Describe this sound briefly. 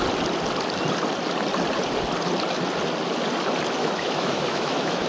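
River water flowing.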